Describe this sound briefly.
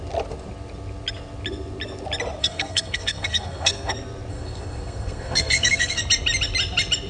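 Blacksmith lapwings calling in rapid runs of sharp, repeated notes, in three bursts.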